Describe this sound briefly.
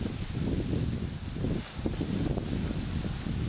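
Wind buffeting the microphone over the steady hiss of small sea waves washing onto a rocky shore.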